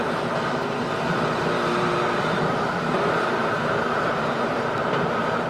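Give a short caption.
Düker Rex AW 98 mixing grinder running empty, its electric drive turning the mixing arm and feed screw in the stainless hopper: a steady, loud mechanical running noise.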